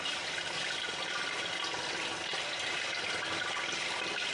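Water running steadily from a garden hose into a plastic tub, with small splashing flecks over the steady rush.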